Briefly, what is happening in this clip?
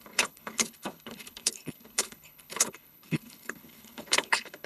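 Tool work.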